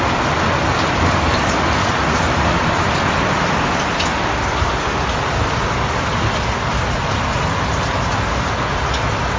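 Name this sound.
cat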